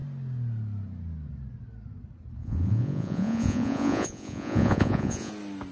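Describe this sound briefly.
Nissan Patrol's swapped RB25DET turbocharged straight-six revving hard as the truck spins its tyres through deep mud, held at high revs with the pitch wavering.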